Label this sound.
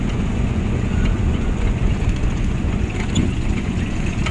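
motorcycles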